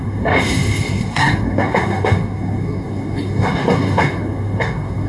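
Crockery and cutlery clinking and knocking a few times, with the sharpest knock about one and a half seconds in and small clusters of clinks after it.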